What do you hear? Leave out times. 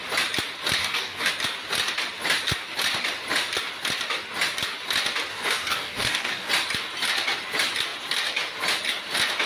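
Power loom running at speed.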